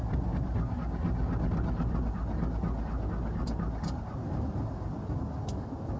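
Diesel locomotive engine idling with a low, steady rumble that slowly fades toward the end, with a few sharp high ticks about halfway through.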